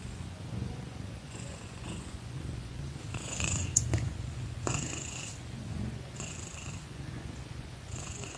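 Domestic cat purring softly and steadily, close to the microphone, with two sharp clicks about halfway through.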